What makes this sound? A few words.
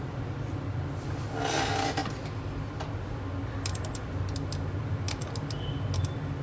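computer clicks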